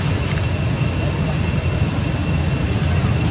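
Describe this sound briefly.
Steady outdoor background noise: a low rumble with a thin, steady high-pitched tone above it and no distinct event.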